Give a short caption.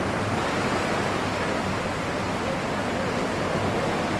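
Sea surf breaking and washing onto a sandy beach: a steady rush of water.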